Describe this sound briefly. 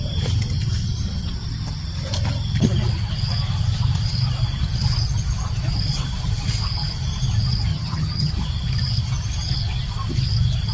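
Insects trilling outdoors.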